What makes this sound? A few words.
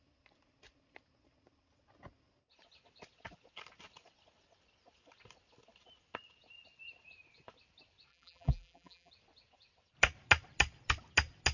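knocking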